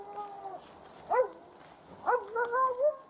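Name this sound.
dog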